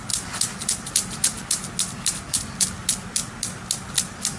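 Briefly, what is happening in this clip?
Newton's cradle.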